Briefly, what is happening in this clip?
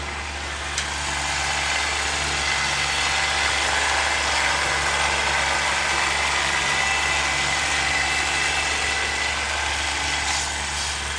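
Kubota BX sub-compact tractor's three-cylinder diesel engine running.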